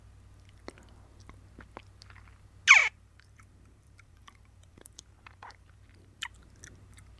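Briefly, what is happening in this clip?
Kissing sounds: scattered lip smacks and clicks.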